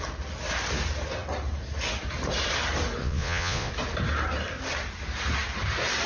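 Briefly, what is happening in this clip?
A man breathing hard in repeated breaths while setting up and lifting a heavy sandbag.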